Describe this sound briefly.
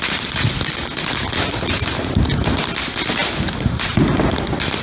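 Ground fountain firework spraying sparks.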